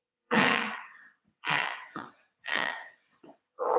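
A woman breathing hard from exertion during press-ups: four heavy, audible breaths, about one a second.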